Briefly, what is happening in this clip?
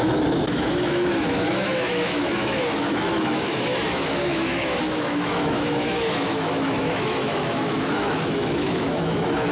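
Dirt late model race cars' V8 engines at racing speed, the pitch rising and falling as they accelerate and lift.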